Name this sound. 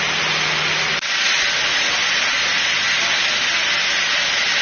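forklift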